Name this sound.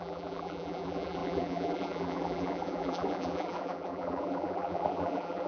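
train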